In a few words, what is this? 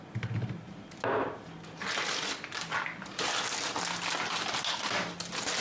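plastic bag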